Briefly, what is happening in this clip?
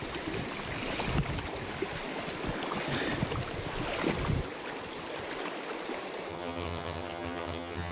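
Fast-flowing river current rushing steadily over rocks.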